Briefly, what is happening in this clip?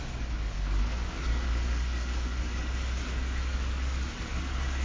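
Bus's diesel engine running under way, heard from inside the cab along with road noise.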